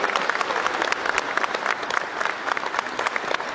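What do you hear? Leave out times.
Brief hush after the choir's final chord in a large cave.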